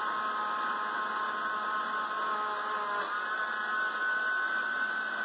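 Countertop blender motor running, chopping diced carrot in oil. Its whine steps up a little in pitch about two and a half seconds in.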